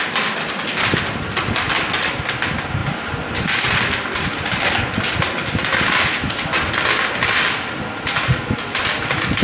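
Dried maize cobs shelled by hand, the kernels rattling and pattering into a plastic tub in a dense, irregular patter of small clicks over a dry rasping rub.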